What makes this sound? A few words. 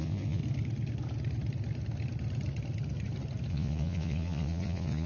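motorcycle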